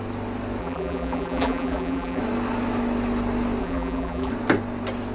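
Laboratory freezer running with a steady hum and a low tone, with a few sharp clicks, the loudest a little before the end.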